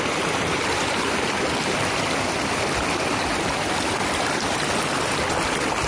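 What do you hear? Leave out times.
Shallow creek water rippling and rushing over a flat rock bed.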